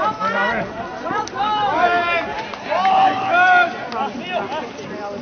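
Raised voices shouting and calling out during open play in a rugby match, with loud calls about two and three and a half seconds in.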